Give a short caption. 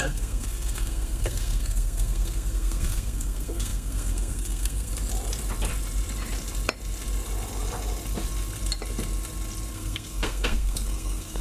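Strips of meat sizzling steadily on a round grill pan over a portable gas stove.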